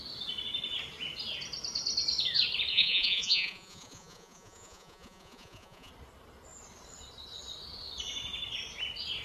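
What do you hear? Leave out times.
A bird singing outdoors in two phrases of rapid, high trilled notes.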